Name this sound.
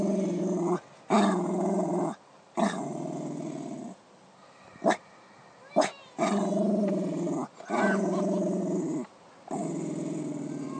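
dog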